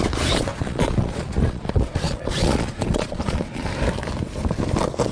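Canvas annexe wall being handled and its Velcro tabs pressed and pulled: irregular rustling and scraping with short, sharp rips and knocks.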